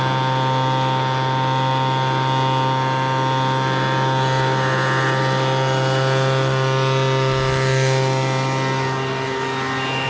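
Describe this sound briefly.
Ryobi petrol backpack leaf blower running steadily with a loud, even engine note.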